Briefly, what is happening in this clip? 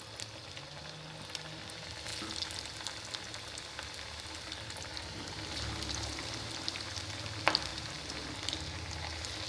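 Breaded beef cutlets sizzling and crackling in hot oil in a pan.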